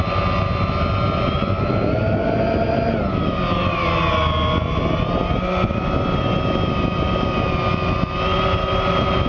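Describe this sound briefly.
DJI Phantom quadcopter's electric motors and propellers whining steadily, heard close up from the camera mounted on the drone.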